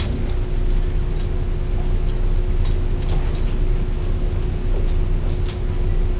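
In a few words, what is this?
dog tags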